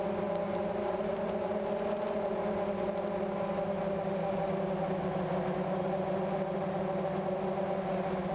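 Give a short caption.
DJI Phantom quadcopter's motors and propellers humming steadily, heard from its onboard camera.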